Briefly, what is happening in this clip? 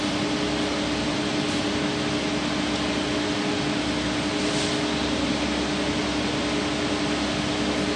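Steady hiss with an even, low electrical-sounding hum and no distinct events: room background noise, like a fan or air conditioner running.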